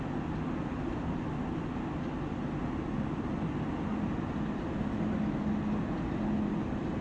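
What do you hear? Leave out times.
Running noise of a JR Hokkaido 789 series 1000 subseries limited express electric train at speed, heard from inside the carriage. A steady rumble of wheels on rail carries a low hum.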